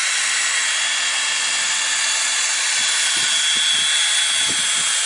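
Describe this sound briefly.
Cordless drill running at a steady speed, spinning a soft 3-inch foam polishing pad against a plastic taillight lens under medium-to-light pressure, in the final polishing-compound stage of a taillight restoration.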